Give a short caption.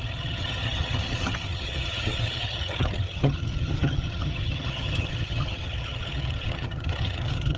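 Mountain bike riding downhill over a rocky trail: a steady low rumble of wind buffeting the on-bike camera's microphone, mixed with the knobby tyres rolling over stones and brief knocks and rattles from the bike.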